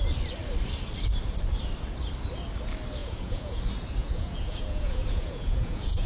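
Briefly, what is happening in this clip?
Small birds chirping and singing, many short high calls one after another throughout, over a low outdoor rumble with a few low thumps.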